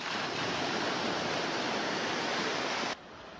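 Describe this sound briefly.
Surf breaking and washing onto a beach, a steady rush that swells and fades, with louder stretches that start and stop abruptly.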